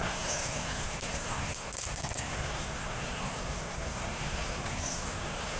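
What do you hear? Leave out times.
Outdoor ambience of a steady, high-pitched insect drone with faint scattered chirps.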